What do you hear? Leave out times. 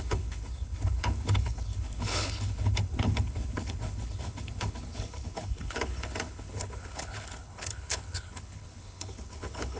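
Screwdriver working a screw terminal in a refrigerator's plastic wiring junction box: irregular small clicks, ticks and scrapes of metal on the screw and of the plastic block being handled, over a low steady rumble.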